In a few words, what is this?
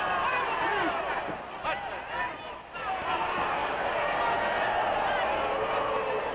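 crowd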